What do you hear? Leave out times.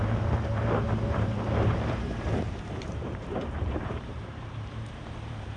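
Chevy Colorado ZR2's 3.6-litre V6 held at steady high revs as the truck strains up a loose off-road hill with traction control off, gravel and stones crackling and popping under the tyres.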